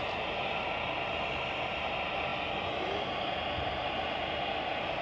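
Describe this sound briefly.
Steady hiss of static from a ghost-box radio session.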